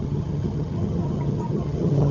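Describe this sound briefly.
Passenger train running along the track, heard from inside the carriage.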